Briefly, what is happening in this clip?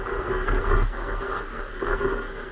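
Sea water sloshing and splashing against a surfboard as a surfer paddles and rides a small wave.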